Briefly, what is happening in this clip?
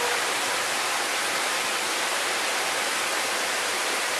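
Steady rushing of running water, an even hiss that holds at one level throughout.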